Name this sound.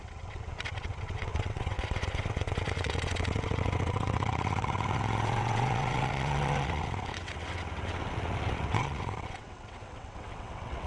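motorcycle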